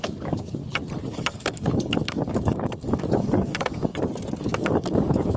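Wind buffeting the microphone and water rushing past a small boat at sea, with frequent sharp knocks and rubbing from a phone held against the body.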